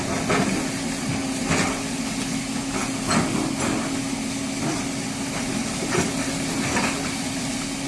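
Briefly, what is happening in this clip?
Large hydraulic excavator working huge stones: its diesel engine runs steadily under a hiss, with a few sharp knocks of rock.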